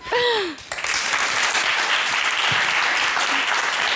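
Applause, beginning about a second in and going on at a steady level.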